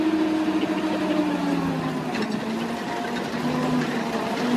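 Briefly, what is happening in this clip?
Diesel engine of an old tracked logging skidder running under load as the machine pulls through mud.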